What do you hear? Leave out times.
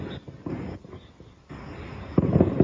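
Aerial fireworks going off in a rapid run of pops and crackles.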